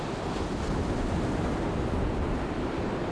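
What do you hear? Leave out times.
Sea surf washing onto a sand beach: a steady rushing that swells a little mid-way, with some wind buffeting the microphone.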